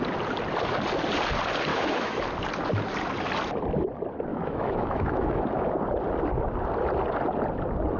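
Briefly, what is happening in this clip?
Seawater washing and sloshing around a surfboard as the surfer lies on it paddling, close to the water, with wind rushing on the microphone.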